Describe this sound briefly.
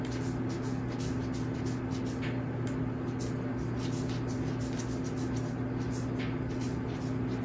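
A silicone pastry brush sweeping excess flour off a sourdough loaf and its parchment paper: soft, scattered brushing strokes over a steady low hum.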